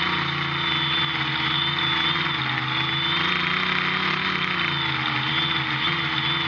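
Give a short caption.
Quadcopter's electric motors and propellers heard from its onboard camera: a loud, steady buzz whose pitch drifts up and down as the motors change speed to hold the flight.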